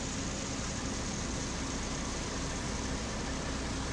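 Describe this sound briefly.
Large diesel harvest machinery running steadily: a loud low drone with a steady hum.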